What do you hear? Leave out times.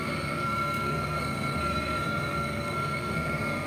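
Aircraft engine heard from inside the cabin: a loud, steady drone with a constant high whine over it.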